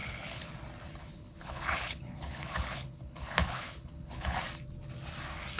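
Silicone spatula scraping and pressing crushed Oreo crumbs and cream cheese against a glass mixing bowl, in soft repeated strokes, with one sharp click about three and a half seconds in.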